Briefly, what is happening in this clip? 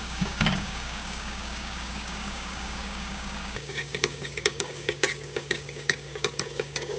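Spatula scraping and stirring soft tofu, egg and shrimp in a nonstick frying pan as it sizzles over the heat, with many short scrapes and taps.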